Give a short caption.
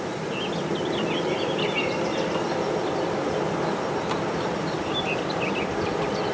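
Steady low drone of a large container ship passing close by, with small birds chirping on and off over it.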